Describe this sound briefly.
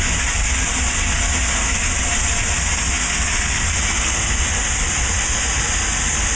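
Steady hiss of steam from Santa Fe 3751, a 4-8-4 steam locomotive, heard from inside its cab, over a low rumble.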